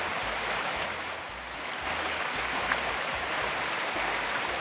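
Steady rushing of a swollen, muddy river running over a rapid.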